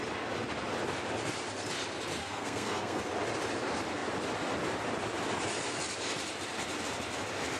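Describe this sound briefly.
Double-stack intermodal freight train's container well cars rolling past on a curve: a steady, loud rumble and rattle of steel wheels on the rails.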